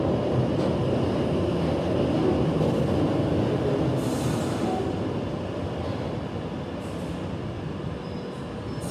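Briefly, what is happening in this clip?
London Underground Piccadilly line 1973 Stock train running into a tunnel platform.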